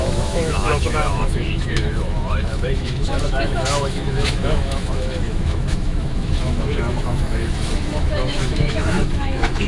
Europaplein, Amsterdam, Netherlands - (305) Metro platform + ride
Binaural recording of metro platform + subsequent metro ride. Unfortunately, the exact location is unsure, but start at Europaplein is pretty feasible.
Recorded with Soundman OKM + Sony D100